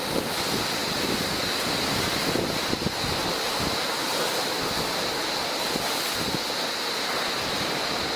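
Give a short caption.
Mediterranean surf breaking and washing over a rocky shore.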